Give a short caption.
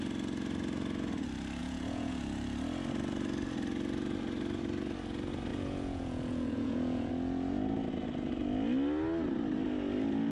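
KTM enduro motorcycle engine worked hard at low speed, its revs rising and falling constantly.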